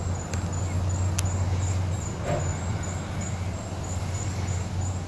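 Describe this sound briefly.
A low, steady hum of unclear origin, heard as an eerie sound coming from the sky, with a faint high chirp repeating evenly all the while.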